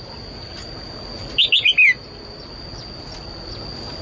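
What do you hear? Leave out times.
Female red-whiskered bulbul calling in its cage.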